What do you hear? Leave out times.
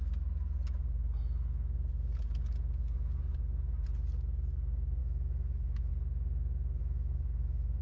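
A big-block V8 in a 1994 Chevy 3500HD tow truck idles steadily with a low rumble.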